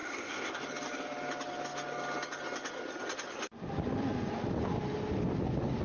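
Mumbai suburban local train heard from its open doorway as it pulls out past the platform: a heavy rumble of wind buffeting the microphone over the train's running noise, cutting in abruptly about three and a half seconds in. Before that comes a steady noisy hum with several held tones and fine ticking. The sound stops suddenly just before the end.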